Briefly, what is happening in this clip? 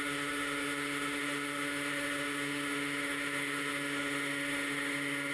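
Electric motor and propeller of a Zephyr FPV flying wing, heard through the onboard GoPro: a steady whine over a rush of wind.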